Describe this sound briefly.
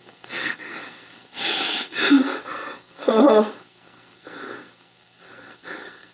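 A man's ragged, gasping breaths and sobs.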